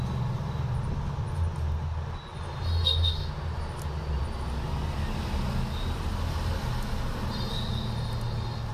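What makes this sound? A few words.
background noise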